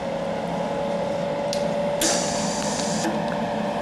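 Argon/CO2 shielding gas hissing from a MIG welder's torch with the trigger held, over the welder's steady hum. The hiss comes up louder for about a second a little past halfway.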